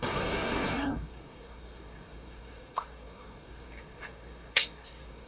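A breathy hiss lasting about a second, then a few soft clicky lip smacks as freshly applied lipstick is pressed between the lips.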